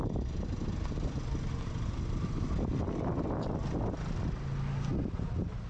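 Wind rumbling on the microphone over a car engine idling, with a steady low hum from the engine showing most clearly near the end.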